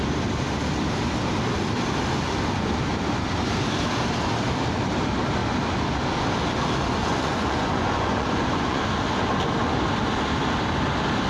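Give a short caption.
Steady noise inside a moving car's cabin: tyres on a rain-soaked road, with rain on the windscreen.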